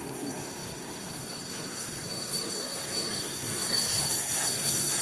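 Gas torch flame hissing steadily with a thin high whistle, playing on a truck differential's pinion flange. The whistle grows louder near the end.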